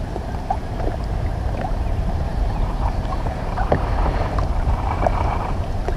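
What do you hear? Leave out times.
Small waves lapping and splashing lightly against a kayak's hull, with scattered ticks over a low steady rumble; it begins after a brief moment of silence.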